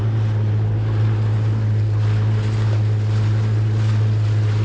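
Outboard motor of a small aluminium boat running at a steady cruising speed, its constant low drone overlaid by water rushing and splashing along the hull and wind on the microphone.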